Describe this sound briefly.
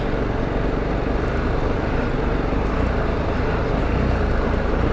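BMW G310GS motorcycle's single-cylinder engine running under load as the bike climbs over a rocky, stony track, mixed with a steady rushing noise.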